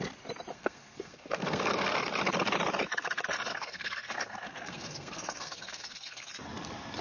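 A tool working a block of wood: light knocks, then from about a second and a half in a loud stretch of cutting noise, followed by a rapid scraping that changes abruptly near the end.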